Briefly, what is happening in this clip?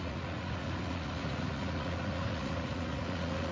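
Yanmar YH850 rice combine harvester at work cutting rice close by: a loud, steady engine and machinery drone.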